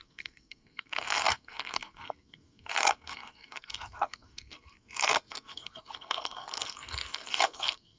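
A small folding knife cutting through crisp green vegetable stalks onto a wooden cutting board: four sharp cuts about two seconds apart, with fainter sounds between, stopping about seven and a half seconds in.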